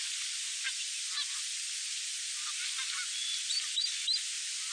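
Canada geese calling faintly over a steady hiss: scattered short, high calls, with two louder ones about four seconds in. The sound is thin, with no low end.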